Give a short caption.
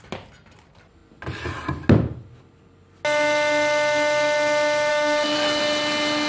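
Knocks and clatter.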